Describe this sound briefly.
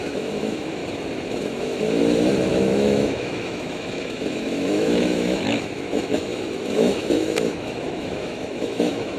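Two-stroke dirt bike engine heard on board, revving up and easing off in repeated bursts of throttle while riding a rough trail, with occasional short knocks.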